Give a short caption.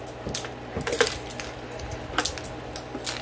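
Scattered small clicks and rustles of fingers picking at and peeling the plastic wrapper off a Mini Brands capsule ball, over a steady low hum.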